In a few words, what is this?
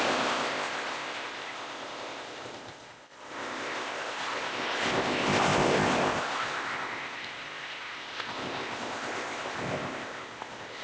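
ocean waves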